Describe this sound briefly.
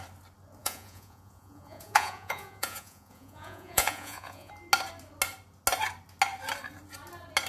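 A metal spoon clinking and scraping against a ceramic plate while chopped onion, garlic and ginger are handled: a string of sharp, uneven clinks.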